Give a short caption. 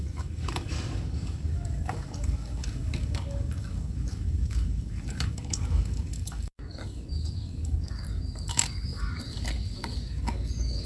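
A dog chewing and crunching hand-fed food, with irregular sharp clicks of the bites over a steady low rumble.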